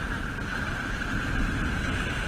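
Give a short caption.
Steady wind rumble on a GoPro's microphone with a continuous hiss over it, as small waves wash against the jetty rocks.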